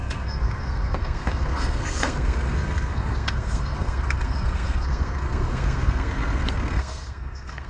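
Carbon match-fishing pole sections being handled and slid against each other, with scattered clicks, knocks and scrapes over a steady low rumble. The rumble drops off sharply about six and a half seconds in.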